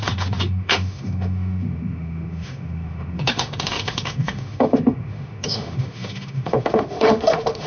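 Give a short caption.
A cloth rubbing and wiping over BMW E36 plastic centre-console trim, with scattered clicks and knocks as the pieces are handled, over a steady low hum.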